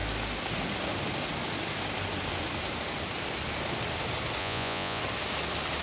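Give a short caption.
Braiding machines running: a steady, even mechanical noise that holds without a break.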